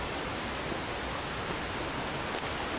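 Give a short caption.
Loud, steady rush of falling water from the Krushuna waterfalls, an even roar with no breaks.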